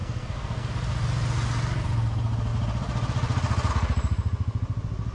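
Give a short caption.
A motor vehicle passing close by on the road.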